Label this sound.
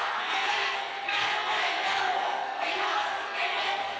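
cheerleaders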